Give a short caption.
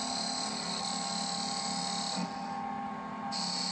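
Automatic bead-making wood lathe running: the cutter shaves the spinning wooden dowel with a high hissing cut in several stretches broken by short gaps, over a steady machine hum.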